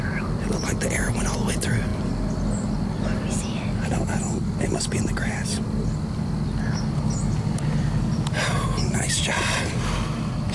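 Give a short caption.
Two people whispering in short hushed bursts, over a steady low hum.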